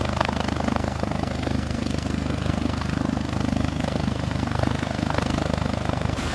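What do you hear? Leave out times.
Sikorsky S-97 Raider compound helicopter hovering low, its coaxial main rotors and rear pusher propeller running with a loud, steady low beat over turbine noise.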